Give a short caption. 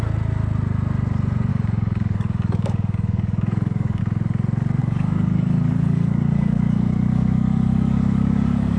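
Kymco People scooter's engine running while riding, its pitch rising and falling several times as the throttle is opened and eased off.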